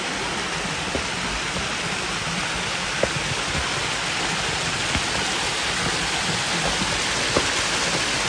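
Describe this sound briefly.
Small waterfall: shallow water running and splashing down rock slabs in a steady rushing hiss, with a few faint clicks.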